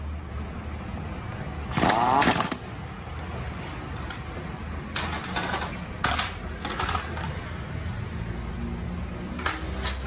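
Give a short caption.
Impact wrench running bolts on a scooter's transmission (CVT) cover in two short bursts.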